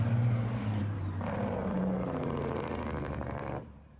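Semi truck's diesel engine running hard as the truck goes by, with a high whistle falling steadily in pitch over the engine drone. The sound drops away suddenly near the end.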